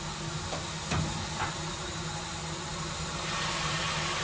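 Steam locomotive cab: a steady hiss of steam over a low hum. A sharp metallic knock comes about a second in and a lighter one half a second later, and the hiss swells a little near the end.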